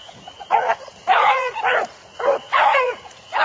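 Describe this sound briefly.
Beagle baying at close range.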